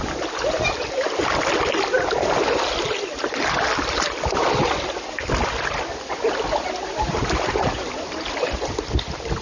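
Shallow river water rushing and splashing over rocks, with wind buffeting the microphone.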